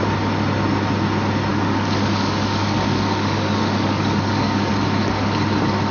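Steady low hum with a faint higher whine and an even hiss, like an appliance or fan running; the hiss brightens slightly about two seconds in.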